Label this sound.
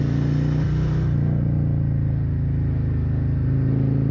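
motorcycle engine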